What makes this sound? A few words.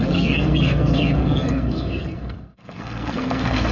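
birds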